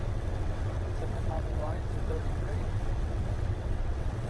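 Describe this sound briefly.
1967 Mustang's 289 V8 running at idle while the ignition timing is checked with a timing light.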